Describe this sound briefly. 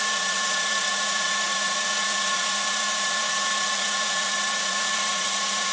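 Felder FB501 bandsaw running and ripping a long blue cedar beam lengthwise: a steady machine whine and hum.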